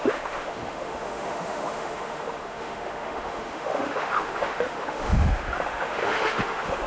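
Rubber waders wading through a shallow stream: water sloshing and splashing around the boots with each step, with one heavier low thump about two-thirds of the way in.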